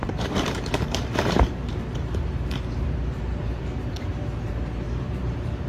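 Plastic marker pens clattering against each other as a hand stirs them in a bin, for about two seconds, then a few faint clicks.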